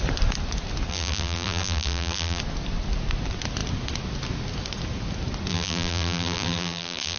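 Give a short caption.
Campfire crackling and popping, with sharp irregular snaps over a low steady rumble of flames.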